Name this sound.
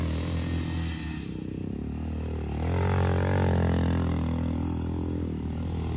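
ATV engine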